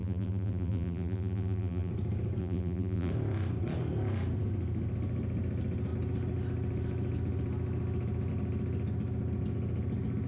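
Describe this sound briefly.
Tuned racing motorcycle engines running.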